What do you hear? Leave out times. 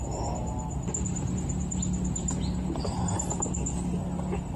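A cricket-like insect trilling steadily at a high pitch in fast pulses, faint.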